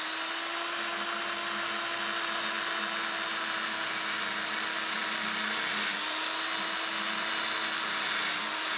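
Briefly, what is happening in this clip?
Power tool spinning a steel wire brush disc against a rusty cast-iron hacksaw handle, scrubbing the rust off down to bare metal.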